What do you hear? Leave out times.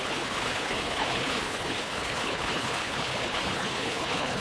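Heavy rain pelting the roof and windscreen of a moving car, heard from inside the cabin as a dense, steady hiss.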